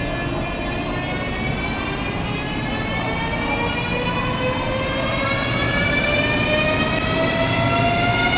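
CRH380B high-speed electric train pulling away, its traction drive whining in several tones that rise steadily in pitch as it gathers speed, over a steady rumble that grows slowly louder.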